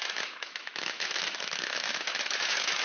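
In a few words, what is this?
firecrackers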